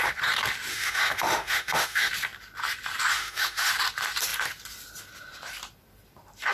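Sheet of printed paper rustling and crackling as it is handled and pulled free: a busy run of short crisp crackles for about five seconds, then quiet apart from one last crackle near the end.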